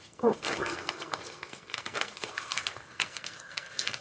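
Paper, card and plastic packaging rustling and crinkling as they are handled, a quick run of small crackles.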